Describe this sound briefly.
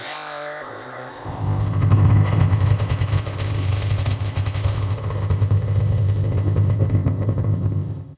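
Gas chainsaw cutting through a log, its engine speed rising and falling as it works.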